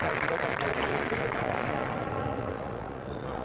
Camí de Borriol a la Costa, s/n, Castellón, Espanya - Partida de pilota del Torneig de Magdalena 2018 al trinquet de Castelló
Enregistrament binaural de la partida d'escala i corda del Trofeu Magdalena de pilota, celebrat al Trinquet Municipal de Castelló de la Plana. La parella formada per Soro III i Héctor van derrotar a Genovés II i Javi.